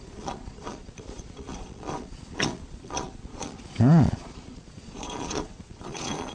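Cast-iron change gears on an Atlas lathe being handled and turned by hand: scattered metal clicks, then the gear train spun in three short spells of meshing rattle near the end, checking that the gears run freely. A short vocal grunt about halfway through is the loudest sound.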